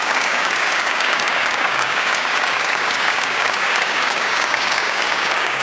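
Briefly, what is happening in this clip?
A large audience applauding, long and steady.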